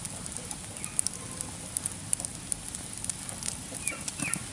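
Wood fire of stacked sticks crackling, with scattered sharp pops over a steady low hiss.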